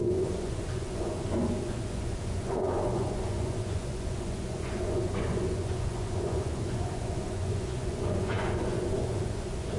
new year's eve afternoon, noise of bangers and other fireworks, someone smashes bottles in the bottle bank, noise of steps in the snow, planes crossing the sky and the noise of the gas heating
the city, the country & me: december 31, 2009